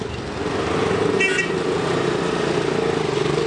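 Motorcycle engines running as the bikes pull away from the stop and ride off, a steady low drone. A short horn toot sounds about a second in.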